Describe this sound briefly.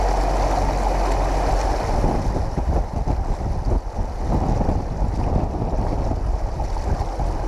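Flood water surging and splashing along the side of a 4x4 as it pushes through deep standing water on a road, with a steady low rumble underneath.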